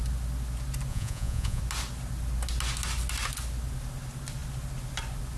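Sharp plastic clicks as the bottom cover's retaining clips on a Samsung NP730QCJ laptop snap free under a guitar-pick pry tool: one about one and a half seconds in, a quick cluster of several around three seconds, then a couple more singly. A steady low hum runs underneath.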